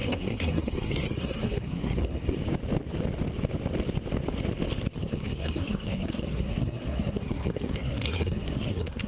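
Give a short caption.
Mountain bike running fast down a loose, rocky dirt trail: a steady rumble of tyres on gravel and the bike rattling over the bumps, mixed with wind on the microphone.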